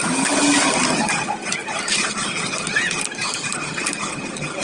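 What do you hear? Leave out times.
Thin plastic bottle strips crinkling and clicking as they are handled, bent and tied with thread, with faint pitched calls in the background.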